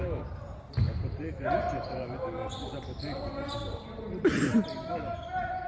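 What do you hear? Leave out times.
A basketball bouncing on a wooden court during play, with players and coaches calling out, all echoing in a large gym.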